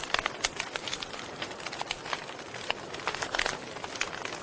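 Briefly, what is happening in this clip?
Wood fire crackling in a fireplace: irregular sharp pops and snaps from the burning logs over a steady soft hiss.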